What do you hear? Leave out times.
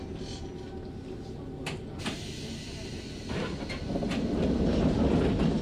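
Stationary electric commuter train at a platform, heard from the cab: its onboard equipment runs steadily.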